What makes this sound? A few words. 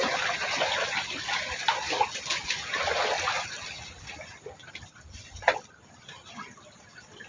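water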